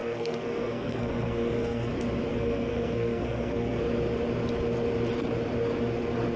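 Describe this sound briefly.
A steady hum made of a few constant tones, like a running fan or appliance, with a few faint clicks and soft rustles.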